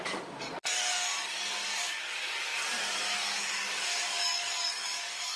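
Abrasive tool working a steel blade: a few short strokes, then, after a sudden brief break about half a second in, a steady hiss.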